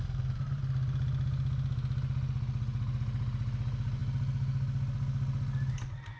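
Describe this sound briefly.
Yamaha Aerox 155 scooter's single-cylinder four-stroke engine idling steadily through an aftermarket WF exhaust pipe.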